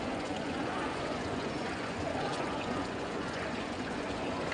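Steady, even rushing street noise, like running water, with faint voices, as a Siemens Combino low-floor tram rolls slowly along the track towards the microphone.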